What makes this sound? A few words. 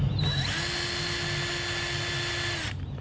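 drill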